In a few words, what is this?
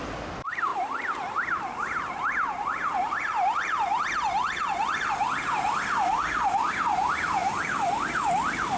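siren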